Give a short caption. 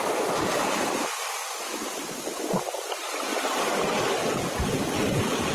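Ocean waves and foaming wash rushing past the hull of a sailboat under way, swelling and easing as the boat moves through the swell.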